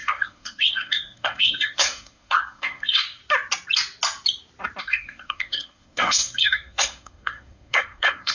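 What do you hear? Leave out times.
Budgerigars chirping and chattering: a quick, unbroken stream of short, sharp, high chirps.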